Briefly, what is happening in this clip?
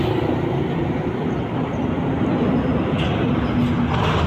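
Steady road traffic noise.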